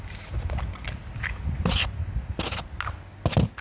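A few short knocks and scrapes from objects being handled close by, the loudest about three and a half seconds in, over a low hum.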